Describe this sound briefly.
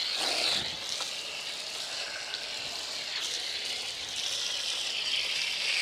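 Garden hose spray nozzle shooting a jet of water onto a dirt bike's front wheel and fender, a steady hiss and spatter as it knocks off caked-on mud.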